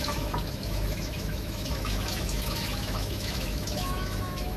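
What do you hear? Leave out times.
Water running steadily from a kitchen tap into the sink while something is rinsed under it, with small clinks and knocks.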